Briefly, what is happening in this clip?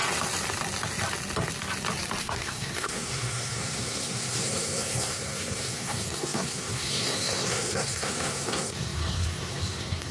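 Minced garlic sizzling in butter and oil in a nonstick frying pan, stirred with a spatula that clicks against the pan now and then.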